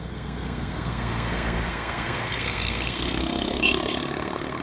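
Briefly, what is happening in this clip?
Riding a Honda Click 125i scooter in city traffic: the scooter's single-cylinder engine runs under the rider with road and traffic noise.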